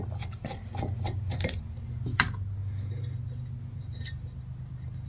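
Light metallic clicking of a hand tool working the small spring-loaded fast-idle arm loose on a Holley Model 94 carburetor. There is a quick run of clicks in the first two seconds and one sharper click about two and a half seconds in, over a low steady hum.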